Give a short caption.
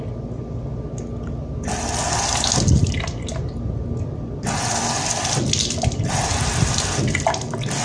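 Bathroom sink faucet running.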